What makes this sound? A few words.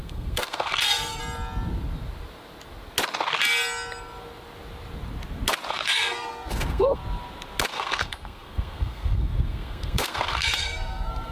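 pistol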